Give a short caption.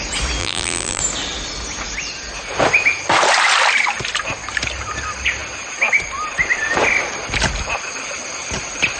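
Outdoor ambience of wild birds calling.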